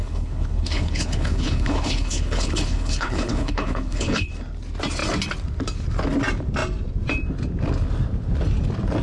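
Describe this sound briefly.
Steel tow dolly clanking and clinking as it is carried and set down beside a car's wheel, with footsteps on gravel, over a steady low hum.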